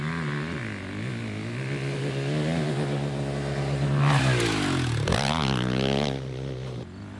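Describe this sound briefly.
KTM 450 SX quad's single-cylinder four-stroke engine being ridden hard, revving up and dropping back again and again as the rider works the throttle through the gears.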